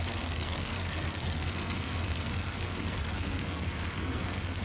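HO scale model freight train of coal hopper cars rolling past, a steady low rumble and hum of the wheels on the rails.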